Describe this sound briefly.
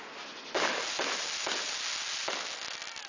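Aerial fireworks bursting overhead.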